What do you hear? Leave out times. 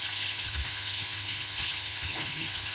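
Sliced beef and onion sizzling steadily in hot oil as they are stir-fried in a nonstick pan, with a few light knocks from wooden chopsticks stirring against the pan.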